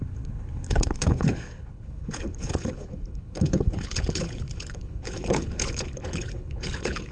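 Several bursts of rapid knocking and rattling against the aluminum floor and hull of a small jon boat, spread over about six seconds.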